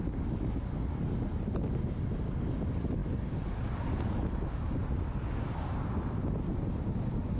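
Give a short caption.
Wind buffeting the microphone in a steady, loud low rumble.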